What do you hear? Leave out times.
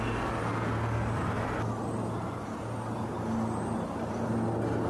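A steady low rumble under a hiss, like traffic or machinery noise.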